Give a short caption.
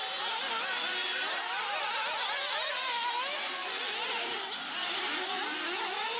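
Several nitro RC buggies' small glow-fuel engines running at high revs, their whining pitches overlapping and constantly rising and falling.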